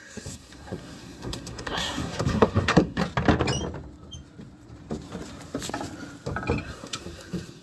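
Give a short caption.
Handling noise from a phone being jostled and moved about close to its microphone.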